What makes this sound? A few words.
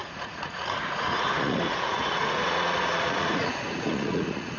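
tractor engine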